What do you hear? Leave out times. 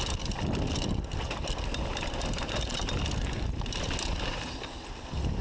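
Wind rushing over a chest-mounted camera's microphone as a downhill mountain bike rolls fast over a dirt trail, with the bike rattling and knocking over bumps and landings.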